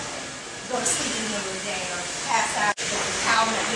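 Talking in a class over a steady background hiss, broken by a sudden brief dropout about three seconds in.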